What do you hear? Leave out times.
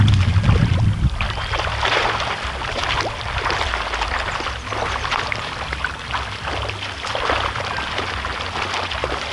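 Shallow pond water splashing and sloshing as a seine net is hauled by hand and men wade through it: a continuous patter of small splashes and drips.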